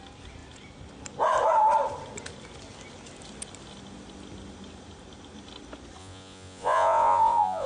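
Two drawn-out animal calls, each just under a second, about a second in and again near the end; the second call falls in pitch as it ends.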